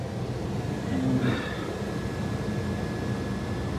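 Vintage Air heater/AC blower fan running steadily, air rushing out of the dash vents, with a faint steady whine. A short, louder sound about one and a half seconds in.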